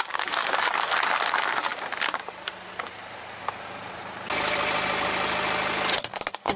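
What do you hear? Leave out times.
Hard plastic toy vehicles cracking and crunching under a car's tyre in several short bursts, between stretches of the car's engine idling.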